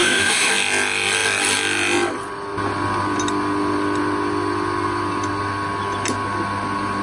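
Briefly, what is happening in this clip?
Old drill press running with a steady hum while its bit bores into a hardwood beam.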